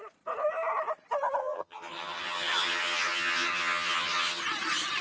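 Three short, shrill animal cries in quick succession. About one and a half seconds in, the sound cuts to a steady, dense rushing noise.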